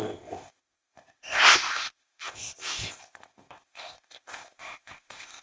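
Handling noise on a phone's microphone as it is moved and tumbled about: irregular rubbing and rustling with scattered small knocks and clicks, a louder rub about one and a half seconds in, and a brief dropout about half a second in.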